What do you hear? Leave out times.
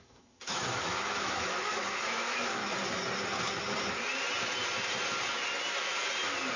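A few sharp clicks.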